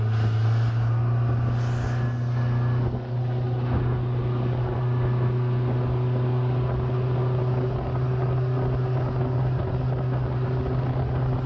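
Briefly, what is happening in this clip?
Tow speedboat's engine running steadily at speed.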